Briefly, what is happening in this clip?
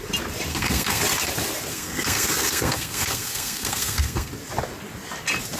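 Cloth rustling as laundry and a blanket are handled and shaken.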